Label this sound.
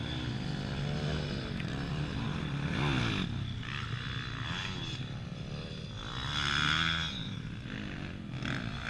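dirt bike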